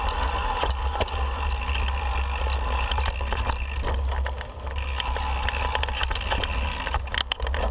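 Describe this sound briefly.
Mountain bike being ridden along a dirt and rock trail, heard from a camera riding with it: a steady wind rumble on the microphone over tyre and trail noise, with scattered clicks and rattles over bumps.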